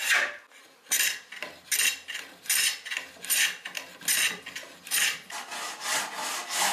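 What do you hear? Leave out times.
Hand tools working a wooden axe handle. First come spaced scraping strokes of a drawknife shaving the stick.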